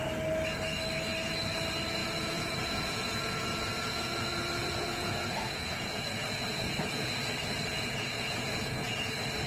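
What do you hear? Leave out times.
Electric traction motor of a Ganz MX/A HÉV suburban train, heard through an open floor hatch.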